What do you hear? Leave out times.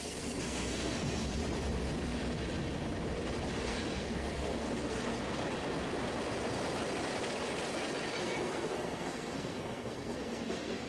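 Freight cars rolling past: covered hoppers, tank cars and gondolas rumble by steadily, steel wheels clacking over the rail joints, with a thin high wheel squeal at times.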